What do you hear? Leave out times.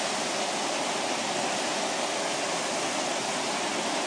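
River waterfall cascading over rocks: a steady, unbroken rush of water.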